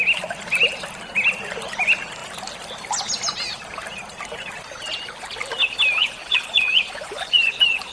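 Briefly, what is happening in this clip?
Small songbirds calling in quick groups of sharp chirps.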